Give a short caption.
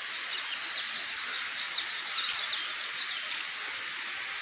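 Insects chirring steadily in a high band that swells now and then.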